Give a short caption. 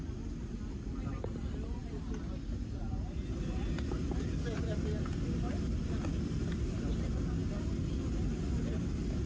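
Steady low rumble of a Boeing 767-300ER's economy cabin.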